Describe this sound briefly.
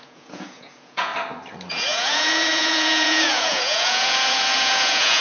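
A few light handling knocks.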